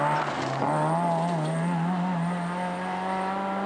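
Rally car engine revving hard as the car accelerates away out of a bend. The pitch drops briefly about a second in, then climbs slowly and holds high.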